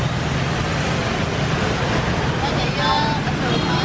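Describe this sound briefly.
Steady low rumble of busy road traffic.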